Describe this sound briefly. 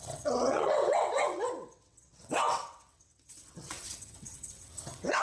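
A dog barking loud, separate barks, about six in all.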